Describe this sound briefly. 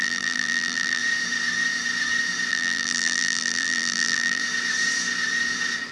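Tsunami sound decoder in an Athearn N-scale F59PHI model diesel locomotive, playing through its small speaker: a low idling hum.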